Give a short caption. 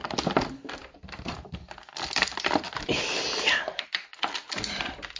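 Thin clear plastic blister tray crinkling and crackling in the hands.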